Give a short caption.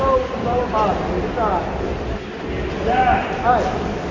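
Indistinct voices talking and calling out, echoing in an indoor pool hall, over a steady low rumble.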